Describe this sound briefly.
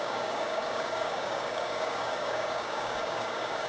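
Vertical milling machine running a steady straight cut.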